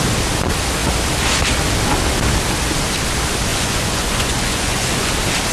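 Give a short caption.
Steady low hiss of room noise with faint handling sounds from the wet painted canvas being tilted in gloved hands.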